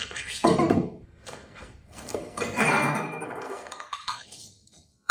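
A stainless steel milk jug and parts of an espresso machine being handled: a knock about half a second in, a longer scraping rattle of metal, then a sharp click near the end.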